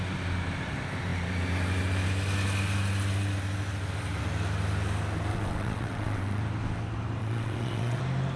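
Motorcycle engines passing close by, a loud steady drone that rises a little in pitch near the end.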